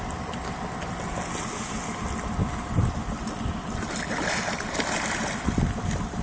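Wind buffeting a mobile phone's microphone over open water, a steady low rumble. About four and a half seconds in comes a short rushing splash as Atlantic white-sided dolphins break the surface.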